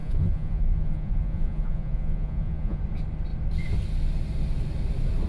Ji'an Township, Hualien County - After the accident
Interior of the case, The dialogue between the passenger, Train message broadcasting, This recording is only part of the interceptionTrain Parking, Binaural recordings, Zoom H4n+ Soundman OKM II
Hualien County, Taiwan, 18 January 2014